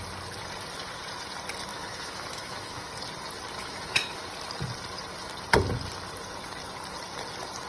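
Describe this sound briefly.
Tomato-onion masala sizzling steadily in a pan while eggs are cracked into it: three sharp cracks of thick, hard organic eggshell.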